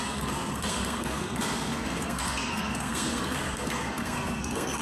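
Table tennis balls clicking sharply and irregularly on tables and bats in a large sports hall, roughly one click a second, over a steady low hum. A couple of short high squeaks come through midway and near the end.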